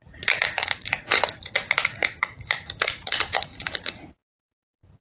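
Crinkling and crackling of a removed phone battery's foil-like wrap and its stuck-on adhesive as it is handled in the fingers, a dense run of small crackles that stops about four seconds in.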